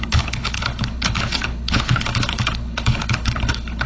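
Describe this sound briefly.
Typing on a Fnatic miniStreak TKL mechanical keyboard with Cherry MX Silent Red switches and ABS keycaps: a fast, steady run of soft, quiet keystrokes, the switches' rubber dampers muting the bottom-out and return, with a few brief pauses.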